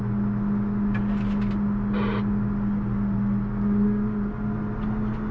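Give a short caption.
JCB Fastrac 4220 tractor's diesel engine running at a steady drone while the tractor pushes snow with a front plow.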